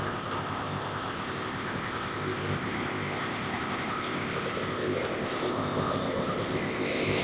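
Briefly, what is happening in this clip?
A stream in flood after heavy rain.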